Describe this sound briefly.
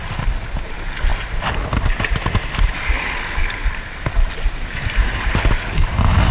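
Shallow seawater sloshing and lapping around a wading angler.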